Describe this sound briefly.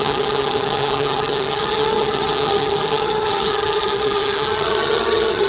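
ZMR250 quadcopter's four motors and propellers whining steadily, heard close up from the onboard camera, the pitch wavering slightly as the throttle changes in flight.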